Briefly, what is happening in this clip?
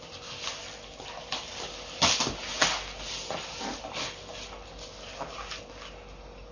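Plastic parcel wrapping being cut with scissors and torn off a cardboard box, crinkling and rustling, with knocks and scrapes as the box is handled.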